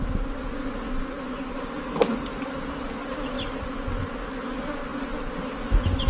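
A swarm of honeybees buzzing in a steady, even hum around their underground nest, which is being dug open. A few low bumps come near the end.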